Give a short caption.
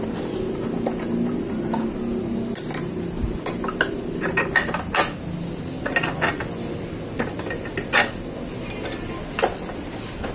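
Scattered small metallic clicks and clinks of a hex key working the bolts on the plastic back cover of an Audio Seven AS441 compression tweeter driver as the four bolts are undone.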